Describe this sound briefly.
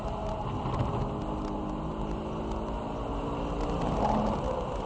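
BMW E92 M3's V8 engine at speed on a race track, its pitch rising and falling as it accelerates, shifts and slows.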